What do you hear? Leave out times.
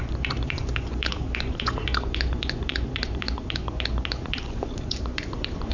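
Close-miked ASMR trigger sounds: a dense, uneven run of soft crackling clicks from hands and fingers moving right at the microphone, over a steady low hum.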